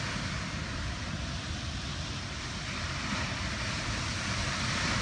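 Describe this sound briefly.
Heavy ocean surf breaking and washing over a black lava-boulder shore: a continuous rush of white water with a deep rumble, swelling louder a few times as bigger waves break.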